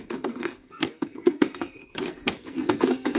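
Scissors cutting through a thin plastic bottle: a quick, irregular run of snips and crackles of the plastic, pausing briefly twice.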